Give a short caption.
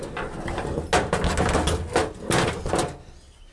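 Knocks, bumps and clatter of the cargo enclosure's hard raised lid being handled and set onto its pivot points. A few light taps come first.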